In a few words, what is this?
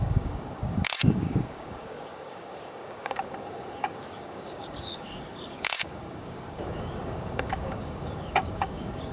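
camera shutter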